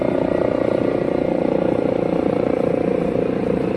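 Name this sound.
turbine engine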